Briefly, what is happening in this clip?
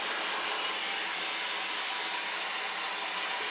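Hoover Dynamic front-loading washing machine drum turning a sudsy load of laundry, its motor giving a steady whirr with a faint whine.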